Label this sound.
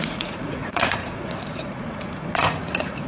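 biscuit wrapper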